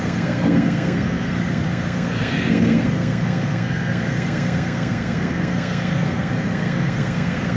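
A steady low mechanical hum, like ventilation or equipment in the enclosure, with two or three brief soft scuffs as the giant panda and her cub wrestle on the straw.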